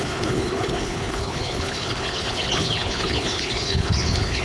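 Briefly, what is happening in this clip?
Songbirds singing in short phrases.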